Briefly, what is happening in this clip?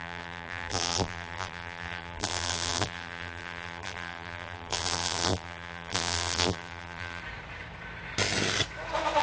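A stick-welding arc is struck on steel again and again from a homemade welder built from a fridge compressor motor's stator. It gives about eight short crackling, sizzling bursts.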